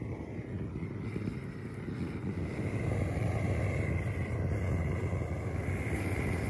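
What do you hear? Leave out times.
Pump-pressurised liquid-fuel blowtorch burning steadily with a continuous roar and a high whistle riding over it, its flame singeing the hair off a cow's head.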